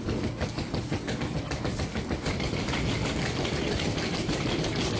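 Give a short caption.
Suitcase wheels rolling over brick paving, a fast continuous clatter as they cross the joints between the bricks.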